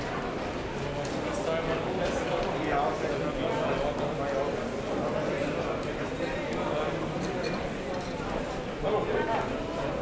Frankfurt (Main) Flughafen Regionalbahnhof, Hugo-Eckener-Ring, Frankfurt am Main, Deutschland - Corona Test STation
A new moment at the airport in September 2020 was the Corona Test Station, where travellers could make a test after coming from anohter area. It is heard how people are explaining how the procedure is functioning, where they get the result of the test, other travellers are discussing in chinese and other languages.